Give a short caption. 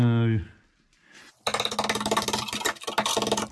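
Screwdriver scraping and prying at the rusted-through steel sill of a classic Mini.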